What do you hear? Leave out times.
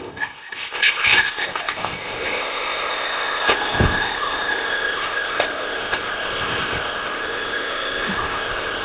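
Rustling of a woven plastic sack being pulled off old metal standing fans, with scattered knocks as the fans are handled.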